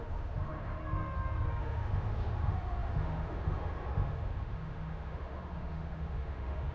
all the mornings of the ... - aug 11 2013 sunday 11:11
Maribor, Slovenia, 11 August